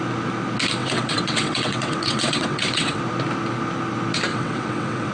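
Typing on a computer keyboard: a quick run of key clicks for about two seconds, then a pause and a few scattered keystrokes near the end.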